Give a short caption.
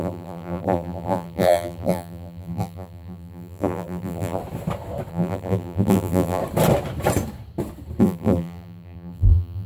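Irregular knocks, taps and rustling of someone moving about and handling things close to the microphone.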